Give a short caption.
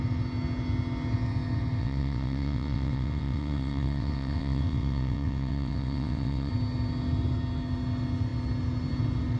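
Cabin noise inside a Mil Mi-17 helicopter in flight: the steady, loud drone of its twin turboshaft engines, rotor and gearbox. A strong constant hum sits over a heavy rumble, with several fainter steady whining tones above.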